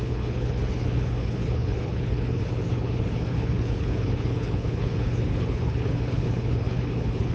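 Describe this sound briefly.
Steady interior drone of a Gillig Advantage transit bus under way, heard from the passenger cabin: a constant low engine hum mixed with road noise.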